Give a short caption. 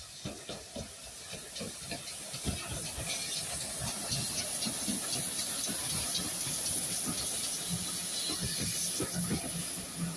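Two GWR 0-6-0 tank engines, saddle tank 813 and pannier tank 7714, running past close by at the head of a train, with a steady hiss of steam and many short knocks.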